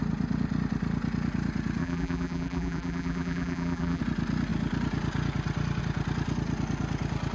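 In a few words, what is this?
motorcycle engine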